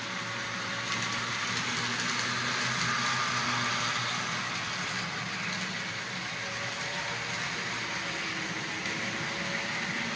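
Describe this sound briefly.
Model freight cars rolling along a model railroad track: a steady rolling rattle of small wheels on rails with faint clicks.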